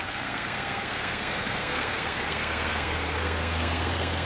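A vehicle passing on a nearby road: a low rumble and tyre hiss that swell to a peak about three and a half seconds in and then ease off, over a steady background hiss.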